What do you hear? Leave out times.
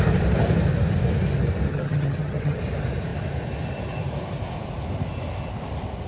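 Empty intermodal well cars of a long freight train rolling past, a steady rumble of steel wheels on rail.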